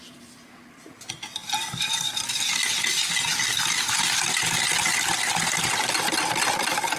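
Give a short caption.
Wire whisk beating egg yolks and sugar in a glass bowl.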